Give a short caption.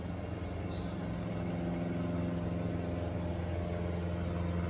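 Van's RV-8 piston engine and propeller running steadily, heard from inside the cockpit.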